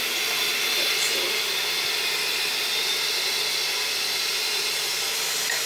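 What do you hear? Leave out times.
A steady hiss.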